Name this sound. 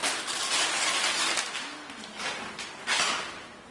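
paper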